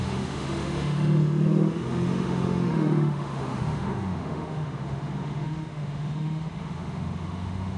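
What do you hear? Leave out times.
Truck engines running as a pickup tows a dump truck over snow on a strap.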